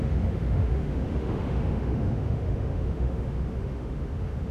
leipzig lindenau, spielplatz am karl-heine-kanal nahe gießerstraße
ein spielplatz am karl-heinekanal an der brücke gießerstraße.
Leipzig, Deutschland, 31 August 2011, 15:30